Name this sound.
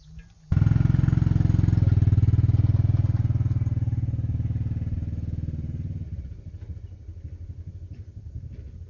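motorcycle engine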